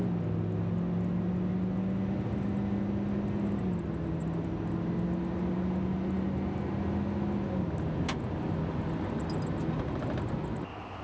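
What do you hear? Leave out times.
2013 Ford 6.7 Power Stroke V8 turbo-diesel, fitted with a larger 2015–16-style turbo and a 100 horsepower tune, pulling hard at full throttle.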